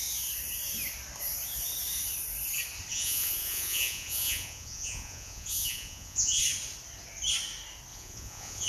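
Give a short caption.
Birds chirping in the surrounding trees: many short, high chirps and quick falling notes scattered throughout, over a low rumble.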